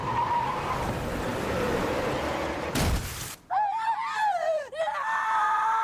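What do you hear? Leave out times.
Movie soundtrack of a vehicle crash.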